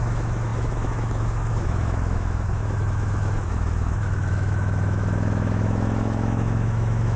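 Touring motorcycle engine running while riding at a steady cruise, a constant low hum.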